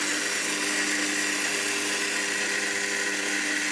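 Countertop blender motor running at a steady speed, puréeing a liquid marinade of orange juice, garlic, spices and oil.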